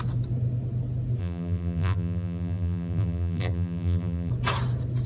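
Halved cherry tomatoes being handled and dropped into a salad bowl of greens and chickpeas: a few faint, scattered soft clicks and ticks, the clearest about four and a half seconds in. A steady low hum runs underneath.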